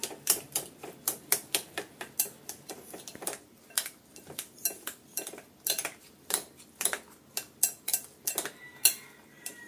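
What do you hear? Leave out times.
A metal spoon clinks against a glass bowl in quick, uneven taps while stirring raw eggs with enoki mushrooms, carrot and scallion.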